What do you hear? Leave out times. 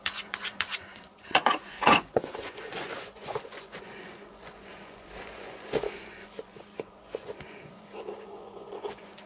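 Shoe repair at a cobbler's bench.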